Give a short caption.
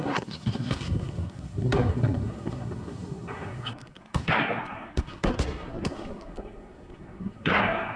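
Battlefield gunfire and explosions: irregular sharp shots and heavier blasts over a constant rumble.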